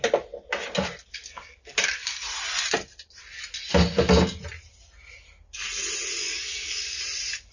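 Small metal brake master cylinder parts clinking and clattering against a metal parts tray, with a louder knock about three and a half seconds in. Two bursts of hissing, the second steady for nearly two seconds near the end.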